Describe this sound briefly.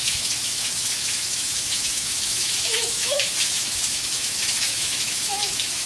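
Steady rain falling onto a concrete patio and its puddles. A few brief high-pitched cries come through it.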